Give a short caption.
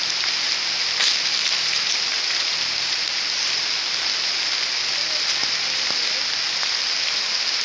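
Steady high-pitched hiss of tropical forest ambience.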